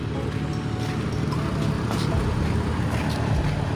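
Footsteps on a concrete path, a sharp slap about once a second, over a steady low rumble.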